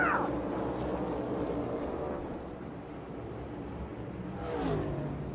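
Shouts from the celebrating crew right at the start, then a NASCAR Cup Series car's V8 engine running, with a race car passing by about four and a half seconds in, its pitch falling as it goes.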